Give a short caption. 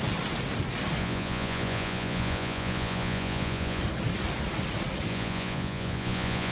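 Heavy rain beating on a car's roof and windshield, heard from inside the moving car, over a deep steady rumble of the car on the flooded road.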